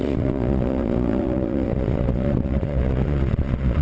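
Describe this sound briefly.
Exhaust of a Camaro Z28's LS1 5.7-litre V8 heard right at the tailpipe while driving at speed.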